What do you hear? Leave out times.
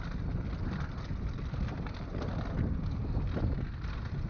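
Mountain bike riding down a dirt trail: wind buffeting the microphone and a steady rumble of tyres over dirt and rock, with frequent sharp clicks and rattles from the bike and stones.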